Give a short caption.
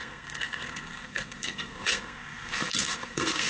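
Small craft scissors snipping masking tape on a paper envelope.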